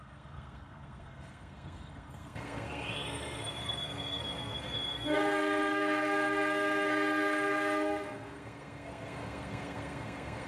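Diesel-electric locomotive horn sounding one long blast of about three seconds, over the rumble of the train. Before it, a thin, high, steady tone is heard for about two seconds.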